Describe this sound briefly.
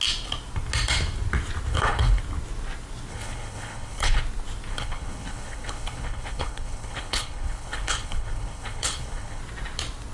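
Small screwdriver turning case fan screws through a metal case into a plastic fan frame, the screws cutting their own threads into the plastic. Scattered clicks and knocks, with several longer scraping turns as each screw is driven in.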